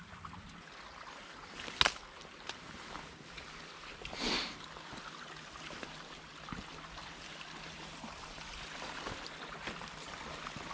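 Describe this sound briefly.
River water running steadily.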